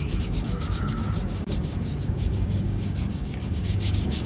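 Toothbrush bristles scrubbing paint remover back and forth over the painted steel of a tractor wheel rim in quick, even strokes, to lift stray black paint from the silver hub.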